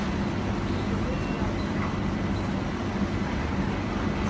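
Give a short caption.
Thai speech at a crowded press scrum, partly masked by a steady low mechanical drone like nearby traffic.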